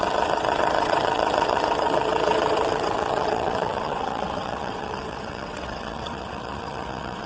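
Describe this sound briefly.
Renault Master's 2.5 G9U four-cylinder turbodiesel idling steadily, freshly rebuilt with new rings, bearings, crankshaft and cylinder head.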